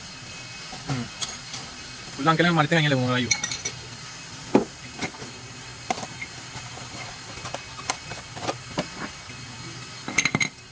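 Scattered light metallic clinks and taps as car brake pads and their thin metal shims are unpacked and handled, with a quick cluster of clinks near the end.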